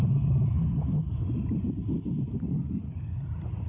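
Loud, muffled underwater rumble of churning water and bubbles, heard through a camera held under the surface of a pool among swimmers.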